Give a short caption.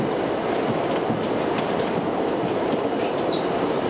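New York City subway train running through a tunnel, heard from inside the car: a loud, steady noise of wheels on rail with a few scattered clicks.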